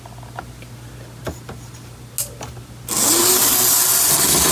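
Old Tri-ang OO-gauge locomotive's electric motor starting up suddenly about three seconds in and running steadily, after a couple of light clicks.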